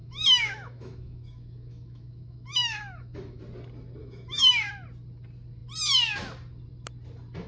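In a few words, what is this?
kitten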